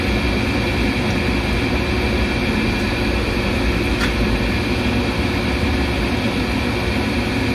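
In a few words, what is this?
machinery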